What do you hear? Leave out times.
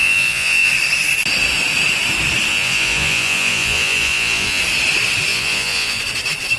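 Steady high turbine whine with hiss from a B-1B Lancer running on the ground.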